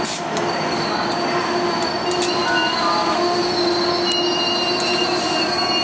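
Amtrak Northeast Regional passenger train, led by two AEM-7 electric locomotives, rolling into the station as it slows. A loud, steady rumble runs under several high, held squealing tones.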